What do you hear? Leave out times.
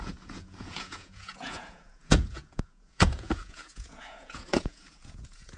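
A metal shovel digging into sandy soil and snow.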